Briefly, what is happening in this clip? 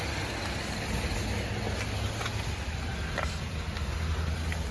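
2015 Subaru Forester's flat-four engine idling with a steady low hum, with a few light clicks of handling noise over it.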